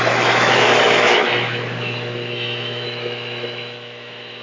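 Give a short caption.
Over-the-range microwave oven running.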